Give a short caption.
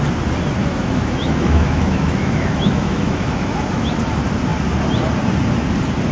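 Outdoor ambience.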